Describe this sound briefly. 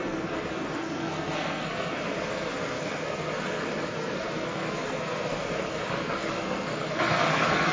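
Vehicle engine running steadily with tyre and road noise on a dirt road.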